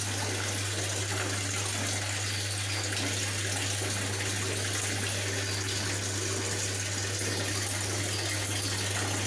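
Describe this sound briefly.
Sharp ES-F886S-R top-loading washing machine filling with water during a test run on a replacement control module: a steady rush of water with a constant low hum under it.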